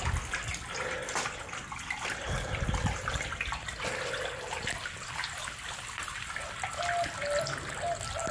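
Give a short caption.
Water welling up through a honeycombed limestone boulder in a disappearing fountain and trickling down over the stone, with many small drips and splashes.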